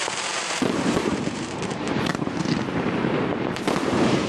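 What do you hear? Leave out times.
Dominator 1.4 Pro 25-shot green peony finale cake (500 gram) firing. It sends up a rapid, continuous string of shells and breaks.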